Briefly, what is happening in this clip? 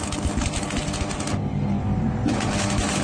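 Stick (arc) welding with a coated electrode on sheet-steel gate framing.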